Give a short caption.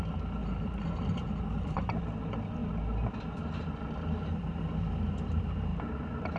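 A fishing boat's engine running steadily, a constant low drone, with a few sharp clicks and knocks on deck.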